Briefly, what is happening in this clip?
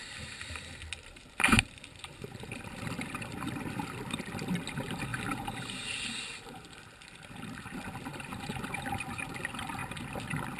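Scuba diver breathing through a regulator underwater.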